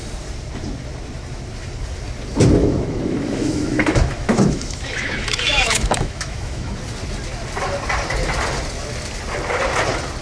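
A candlepin bowling ball rolled down the lane: a loud knock and clatter of ball against wooden candlepins about three seconds in, followed by a few lighter knocks, over background voices.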